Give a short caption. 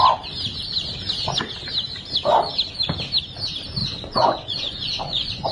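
A brood of baby chicks peeping without pause in rapid, short falling chirps, with the mother hen clucking now and then.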